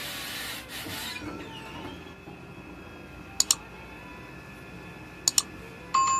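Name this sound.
steam press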